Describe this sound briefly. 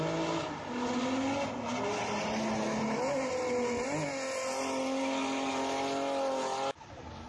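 Drift cars sliding on the skid pad: engines revving up and down in pitch as the throttle is worked, with tyres squealing and skidding. The sound changes abruptly a few times.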